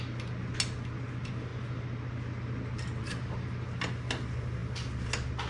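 Scattered light clicks and taps of metal engine parts being handled as the cylinder is worked down over the piston, the sharpest about a second in, over a steady low hum.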